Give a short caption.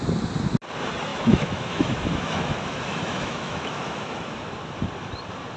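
Heavy surf breaking and washing over a beach and black volcanic rocks: a steady rushing hiss of foaming water.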